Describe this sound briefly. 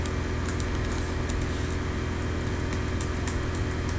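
Typing on a computer keyboard.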